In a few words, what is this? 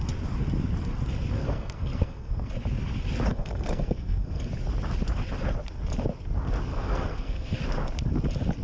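wind noise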